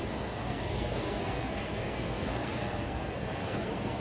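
Steady background rumble and hubbub of a busy indoor public space, with no distinct event standing out.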